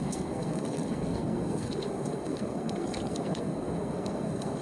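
Steady rush of seawater washing over rocks, with scattered sharp clicks and scrapes of a spoon working inside a sea urchin's shell and one louder knock about three and a half seconds in.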